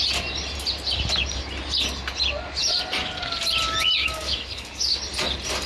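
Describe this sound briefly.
Aviary birds chirping busily: many short, high chirps throughout.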